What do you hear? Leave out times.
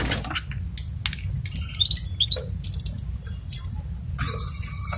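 Caged goldfinches moving about a wire cage: many small clicks, scratches and patters.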